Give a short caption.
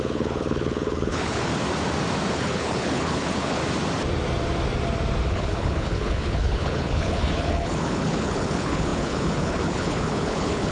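Steady hum of engines and ground equipment on a flight line, the kind of machinery that drives bomb lift trucks and munitions trailers.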